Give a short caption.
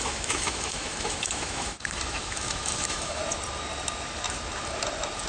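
Hunting dog running out across dry grass to retrieve a downed dove, with faint rustling and patter from its paws.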